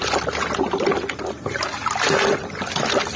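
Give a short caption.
Water splashing and sloshing in a basin as a plastic toy truck is swished back and forth through it by hand, in quick irregular splashes.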